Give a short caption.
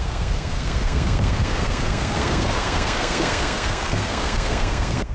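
Steady rushing of river water around a kayak, with gusty wind buffeting the microphone.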